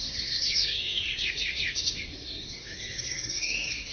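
Several wild birds calling: many short, falling chirps, and a rapid trill of repeated high notes about three seconds in.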